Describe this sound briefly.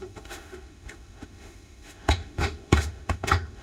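Steel hitch parts being handled and fitted onto a compact tractor's three-point hitch and removable weight: scattered metal clanks, clinks and knocks.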